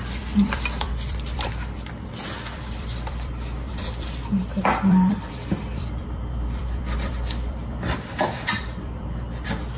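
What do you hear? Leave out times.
Chef's knife slicing a lime on a cutting board.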